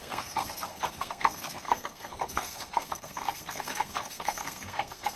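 Hooves of a three-mule team pulling a covered wagon at a walk, a continuous uneven clip-clop of several strikes a second.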